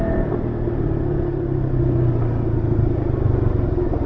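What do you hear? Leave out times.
Sport motorcycle's engine running under way.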